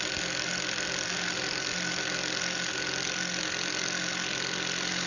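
A small cordless Makita drill-driver motor running steadily under load as it bores or drives a screw into hardwood, with a steady whine.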